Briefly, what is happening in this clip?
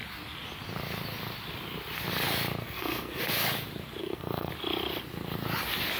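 Tabby cat purring close by in a low, rhythmic rumble as it is stroked.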